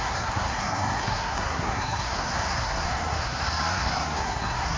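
Open-field ambience: a steady low rumble of wind on the microphone, with faint high chirping trills every second or so.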